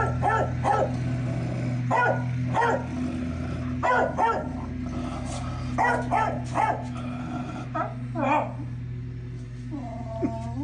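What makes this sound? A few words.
dog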